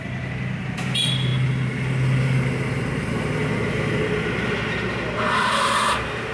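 Robot DC gear motors whirring with a steady low hum as the robot is driven by remote control. There is a click a little over half a second in, and a short hiss about five seconds in that lasts under a second.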